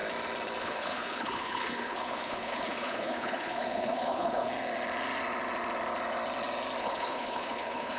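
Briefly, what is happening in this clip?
OBR 57cc twin-cylinder two-stroke engine in an HPI Baja 5T-type 1/5-scale RC truck idling steadily through its twin tuned pipes, with a high whine over the engine note.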